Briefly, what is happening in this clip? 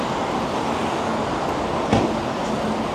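City street ambience.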